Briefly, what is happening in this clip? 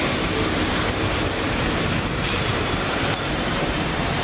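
Small motor scooter engines idling with a steady low hum.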